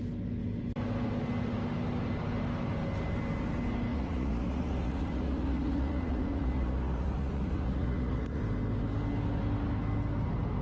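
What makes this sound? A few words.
combine harvester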